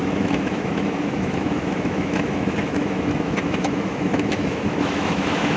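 A steady mechanical hum runs throughout, with a few faint clicks and knocks of plastic as the radiator fan and shroud assembly is worked loose and pulled out of the engine bay.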